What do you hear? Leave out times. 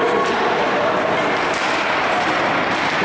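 Rinkside sound of an ice hockey game: untranscribed voices of spectators and players chattering and calling over a steady background, with scattered knocks from sticks, puck and boards.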